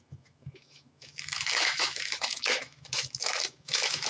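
Plastic wrapper of an Upper Deck Trilogy hockey card pack being torn open and crinkled by hand: a run of crackling, starting about one and a half seconds in and lasting until near the end.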